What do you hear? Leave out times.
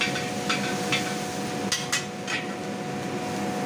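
Metal spatula and ladle scraping and clanking against a steel wok while stir-frying noodles.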